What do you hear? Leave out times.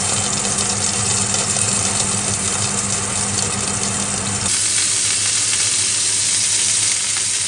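Ribeye steak searing in a hot skillet, the fat and juices sizzling loudly and steadily.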